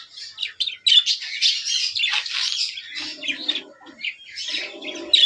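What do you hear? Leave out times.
Budgerigars chirping and squawking.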